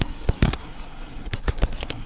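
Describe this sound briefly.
Heavy rain hitting the windshield and roof of a vehicle driving through a downpour, heard from inside the cab: a dense, irregular crackle of hard drop impacts.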